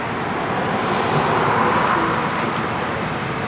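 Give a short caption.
Street traffic: cars passing one after another, each swelling and fading.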